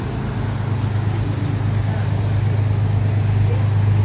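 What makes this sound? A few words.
boat engine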